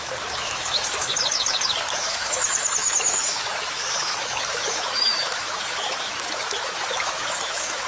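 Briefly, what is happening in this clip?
Shallow rocky creek running over stones, a steady rush of water, with short high bird chirps now and then.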